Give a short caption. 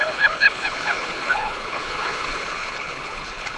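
Small waves breaking and washing over a shallow sandy shore, a steady rush of surf.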